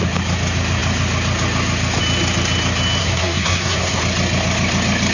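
VW Passat's 2.0 TDI pumpe-düse (BHW) four-cylinder diesel idling steadily, cold, just after its first start following an oil pump conversion.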